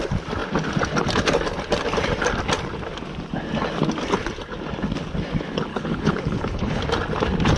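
Scott mountain bike rolling down rocky singletrack: tyres crunching over loose gravel and stone, with the bike rattling and knocking in frequent irregular clicks over the rocks. Wind rumbles on the microphone.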